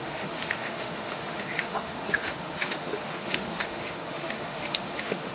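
Cat lapping liquid from a small cup held to its mouth: soft, irregular wet clicks of the tongue and mouth, a few each second, over a steady low hiss.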